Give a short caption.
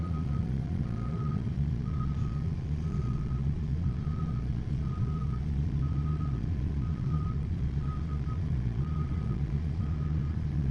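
JCB 435S wheel loader's diesel engine running steadily under load, heard from inside the cab.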